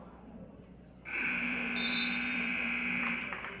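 Gym scoreboard buzzer sounding once, a steady tone of a little over two seconds that starts and stops abruptly, marking the end of the first period of a wrestling match.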